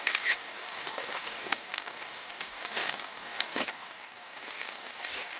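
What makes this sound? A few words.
footsteps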